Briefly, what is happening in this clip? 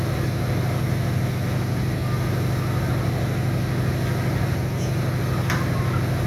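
Diesel engine of a 3100 class railcar running steadily under the floor, heard from inside the passenger cabin as a low, even hum.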